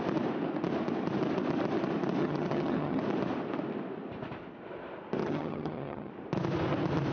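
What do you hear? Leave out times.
Aerial firework shells bursting one after another in a dense barrage of bangs and crackling.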